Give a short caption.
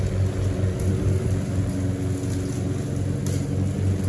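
Walk-behind gasoline lawn mower's small engine running at a steady speed while cutting grass.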